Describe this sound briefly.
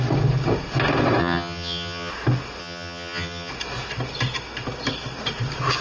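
Scattered light metal clicks and taps from handling an electric PTO clutch on a steel workbench while a feeler gauge blade is worked into its armature air gap.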